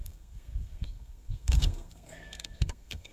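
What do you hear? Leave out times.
Scattered metal clicks and knocks of a wrench and parts being handled while unbolting the electric power steering motor from a Chevy HHR steering column.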